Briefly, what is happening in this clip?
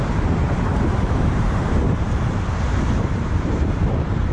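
Wind rushing over a helmet-mounted action camera's microphone while riding a bicycle, over a steady rumble of traffic.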